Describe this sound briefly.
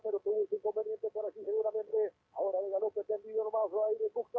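A man's voice reporting live over a narrow-band telephone or radio link, thin and muffled with no high end.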